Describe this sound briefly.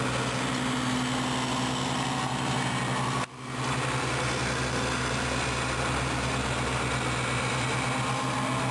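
Compact tractor's engine running at a steady speed while driving its rear-mounted snowblower, with an even, constant hum.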